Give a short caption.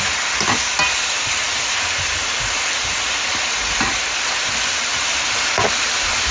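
Chunks of meat sizzling as they fry in hot oil in a large metal pot, with scattered clinks and scrapes of a metal spoon stirring them against the pot.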